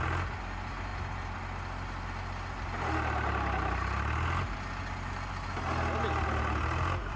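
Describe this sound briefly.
Swaraj 735 FE tractor's diesel engine running hard, its pitch rising and falling, as the rear wheels spin in soft sand.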